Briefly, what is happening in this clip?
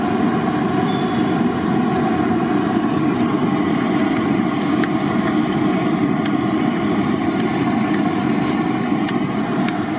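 Steady low roar of the burner under a large kadai of frying oil, with faint crackles from the hot oil.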